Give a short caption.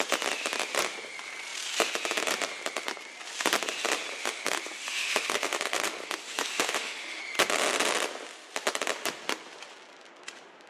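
Fireworks display: dense rapid crackling and bangs throughout.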